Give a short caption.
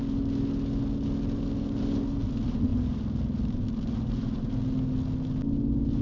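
Ford Mustang GT's 5.0-litre V8, fitted with an MBRP cat-back race exhaust, droning steadily from inside the cabin while driving, over the hiss of heavy rain and road spray on the car.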